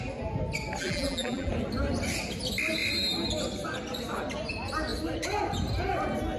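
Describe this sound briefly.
Basketball bouncing on a hardwood gym floor, with people talking and the echo of a large indoor gym.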